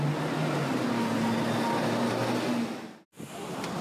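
Street traffic noise with the steady low hum of a vehicle engine. The sound cuts out abruptly for a moment a little past three seconds in.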